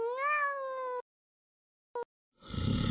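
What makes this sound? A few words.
cat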